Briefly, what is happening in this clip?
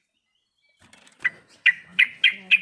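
Yellow-vented bulbul chattering in four quick bursts of sharp, rapid notes.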